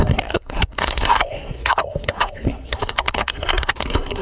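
Handling noise from a camera being fitted onto a chest harness: many quick knocks, clicks and rubbing sounds close to the microphone.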